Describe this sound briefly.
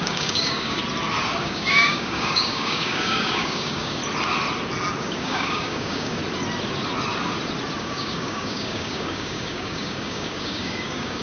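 A mixed flock of geese (swan geese, greylag geese, bean geese and cackling geese) giving short honks and calls on and off, several at a time, with a few louder calls standing out.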